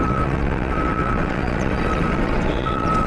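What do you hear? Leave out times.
A vehicle's reversing alarm beeping over and over at one pitch, over a steady low engine hum, with a few sharp clicks.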